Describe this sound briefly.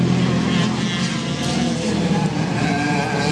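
Racing kart engines revving hard as a pack of karts accelerates, the engine pitch climbing and falling through the gears and corners.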